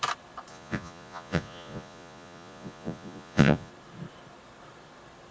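Scattered small clicks and knocks of a plastic wiring connector being unplugged from a circuit board and the plug and cable being handled. A louder cluster of knocks comes near the end.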